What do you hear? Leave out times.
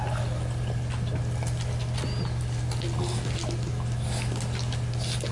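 A French bulldog sniffing and snuffling at a raw sardine on loose stones.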